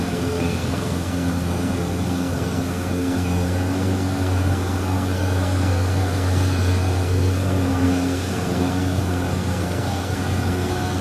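A steady low hum, with fainter pitched tones that swell and fade every few seconds.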